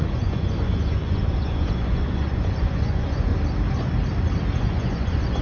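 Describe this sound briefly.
Steady outdoor background noise with a low rumble, and faint bird chirps now and then.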